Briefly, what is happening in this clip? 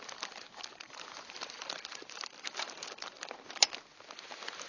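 Stiff hang-glider sail cloth crinkling and rustling as hands work it over the aluminium tube ends of the frame. Small clicks run through it.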